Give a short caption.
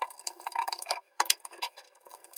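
Small clicks and scrapes from handling a hair-colour mixing bowl and a product bottle, most likely shampoo going into bleach paste.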